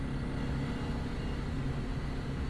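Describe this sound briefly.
Reliant Regal three-wheeler's four-cylinder engine running steadily at cruising speed in top gear, just under 4,000 rpm at about 50 mph, heard from inside the cabin over road noise. The pitch holds steady throughout.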